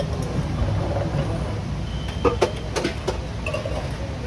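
Metal tins clinking and knocking against a steel worktop: a handful of sharp clinks, bunched around the middle, with a brief high-pitched tone just before them, over a steady low machine hum.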